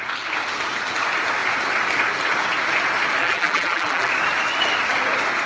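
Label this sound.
audience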